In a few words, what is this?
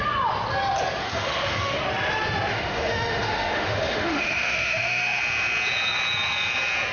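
buzzer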